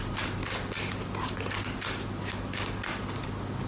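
A tarot deck being shuffled by hand: faint, irregular flicks and slaps of cards, a few a second.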